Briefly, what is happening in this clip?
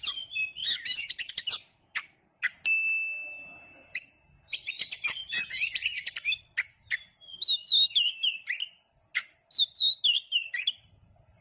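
Oriental magpie robin singing.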